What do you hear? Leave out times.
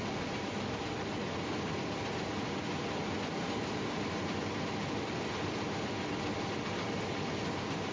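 John Deere S770i combine harvester's six-cylinder turbodiesel and threshing machinery running steadily, a loud even mechanical drone with a constant hum.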